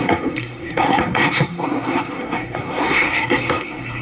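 Metal fork scraping and clinking irregularly against a shallow metal plate, a few sharp clinks about a second in and again near the end, as a child scrapes up the last food on a nearly empty plate.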